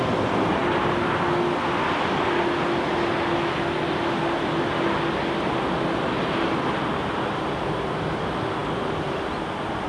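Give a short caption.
Jet airliner's engines passing: a steady rushing noise with a held humming tone.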